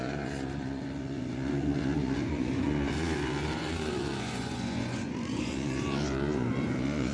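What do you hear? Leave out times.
Several 250cc four-stroke motocross bikes revving, their engine pitch rising and falling over and over as the riders work the throttle, with more than one engine heard at once.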